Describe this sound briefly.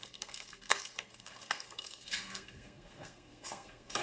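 Plastic crinkling and rustling from a wrapped biscuit packet handled in disposable plastic gloves: irregular small crackles.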